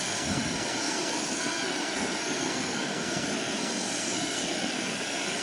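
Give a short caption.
Boeing 737 Classic's twin CFM56 turbofan engines running at low taxi power: a steady jet rush and rumble with a faint high whine on top.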